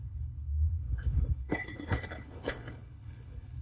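Metal parts of an old vapor-steam direct return trap clinking as they are handled: a sharp clink nearly two seconds in that rings briefly, then a few lighter clinks.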